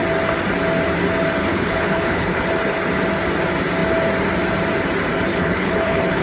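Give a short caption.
Steady mechanical hum and fan-like noise.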